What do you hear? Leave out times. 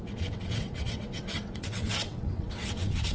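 Scattered light clicks and knocks from handling.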